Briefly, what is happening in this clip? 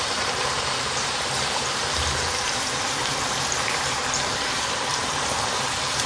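Fafda strips deep-frying in hot oil in a steel pan: a steady sizzle and bubbling.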